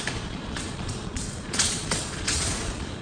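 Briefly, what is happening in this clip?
Foil Pokémon TCG booster pack wrapper crinkling and crackling in the hands in short, irregular bursts as the pack is handled and opened.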